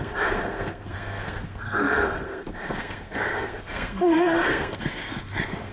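A hiker breathing hard on a steep uphill climb: heavy breaths about every second, with a short voiced sound about three and a half seconds in.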